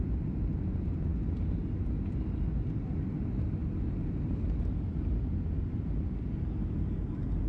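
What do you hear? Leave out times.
Steady, loud low rumble of a vehicle in motion, even and unbroken with no distinct events.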